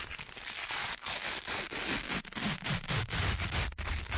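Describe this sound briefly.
Red hook-and-loop (Velcro) strips being slowly pulled apart, a crunchy crackling rip close to the microphone.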